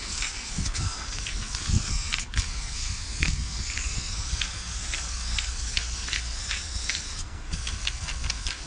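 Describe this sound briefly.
Aerosol spray paint can hissing in long bursts as a black fill is sprayed on.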